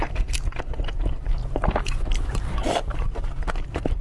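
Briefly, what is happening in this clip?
Close-miked eating sounds: chewing and mouth smacks on dumplings in broth, with frequent short clicks and scrapes of wooden chopsticks against a glass bowl, over a steady low hum.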